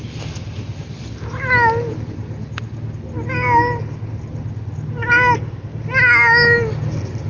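White Turkish Angora cat meowing four times, short calls each dropping in pitch at the end, the last one longest and loudest.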